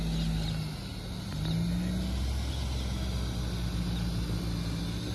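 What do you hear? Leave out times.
An off-road SUV's engine running low and steady.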